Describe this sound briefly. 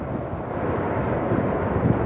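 Jet engines of an Airbus A320-family airliner during its landing rollout.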